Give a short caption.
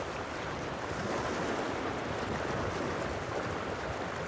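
Small waves washing onto the shore, with wind buffeting the microphone; the wash swells and eases slowly.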